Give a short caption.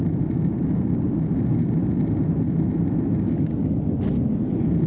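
Jet airliner cabin noise during the climb after takeoff: a steady low roar of engines and rushing air inside the cabin, with a few faint clicks.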